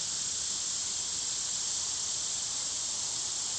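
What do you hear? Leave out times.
Steady, high-pitched chorus of insects.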